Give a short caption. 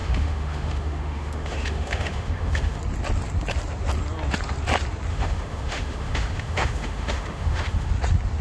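Footsteps scuffing and crunching on a dirt path, with irregular sharp clicks, over a constant low rumble from the handheld phone's microphone.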